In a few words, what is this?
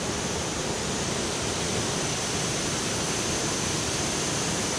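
waterfall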